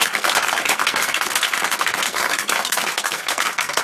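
Audience applauding: dense, steady clapping from many hands, which starts to thin out near the end.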